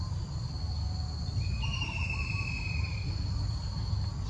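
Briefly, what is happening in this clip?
Insects trilling steadily at a high pitch.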